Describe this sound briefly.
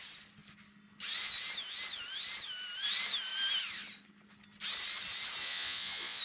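Handheld electric power tool working rough-cut timber.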